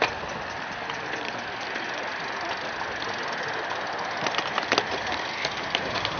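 Cyclocross bikes riding past on a dry dirt course: tyres rolling over the ground with sharp clicks and rattles from the bikes, which bunch together about four and a half seconds in as riders come close.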